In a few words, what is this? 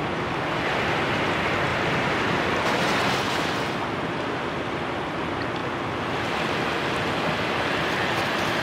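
river water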